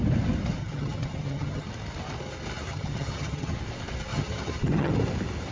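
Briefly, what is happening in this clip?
Happy Trolls fountain firework burning.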